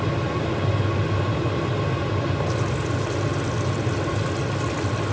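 Steady low hum and hiss of a pot of soup boiling on a gas burner, with a brighter hiss joining about halfway through.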